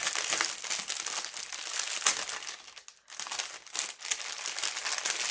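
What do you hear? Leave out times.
Clear plastic bags crinkling as they are handled and opened, a bundle of small packets of diamond-painting drills inside.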